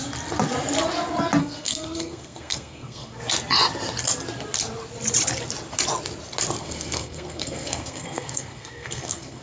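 Close wet chewing of sticky rice cake (ibus) dipped in vinegar, with irregular sharp lip smacks and mouth clicks.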